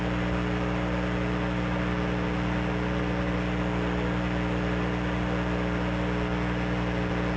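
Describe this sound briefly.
Steady electrical hum made of several fixed, unchanging tones, with nothing else happening.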